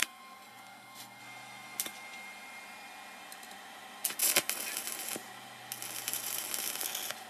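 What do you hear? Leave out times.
Stick welder's arc striking on steel: three short bursts of crackling, hissing arc, the first opening with sharp spits, as a square steel tube is tack-welded onto a steel tank. Before them comes a quick run of metal clicks and taps. A steady hum runs underneath.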